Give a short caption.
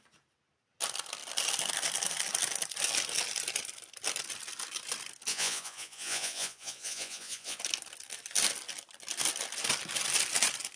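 Clear plastic packaging bag crinkling and rustling as it is opened and the toy tea-set pieces are pulled out.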